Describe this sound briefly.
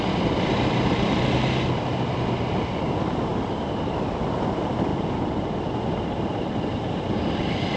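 KTM 1290 Super Adventure's V-twin engine running at speed on a gravel road, mixed with a steady rush of wind and tyre noise.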